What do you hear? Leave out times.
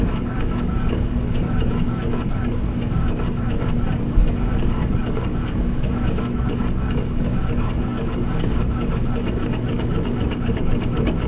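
Primera Bravo II disc publisher's built-in inkjet printer running as it prints a disc label: a steady mechanical whirr with fast, even ticking.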